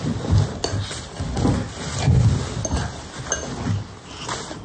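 A fork mashing ripe bananas in a bowl: irregular soft strokes with a few light clinks of the fork against the bowl.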